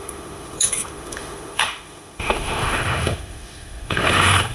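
Wood fire in a clay brick pizza oven giving two sharp pops, then a long-handled oven brush scraping across the oven's brick deck in two strokes, sweeping the coals aside.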